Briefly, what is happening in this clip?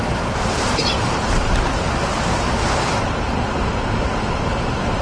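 Car driving through hurricane wind and rain on a wet road, heard from inside the car: a steady rush of tyre spray, rain and wind on the body.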